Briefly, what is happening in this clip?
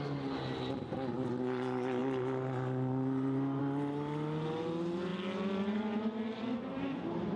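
Racing car engine.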